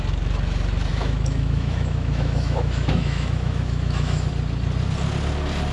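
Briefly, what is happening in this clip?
Tractor engine running steadily as it works a front grapple to pick up and carry logs, with scattered knocks and clunks throughout.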